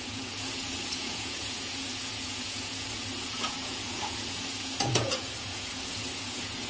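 Corn kernels deep-frying in hot oil in a kadhai: a steady, even sizzle. A short knock comes about four and a half seconds in.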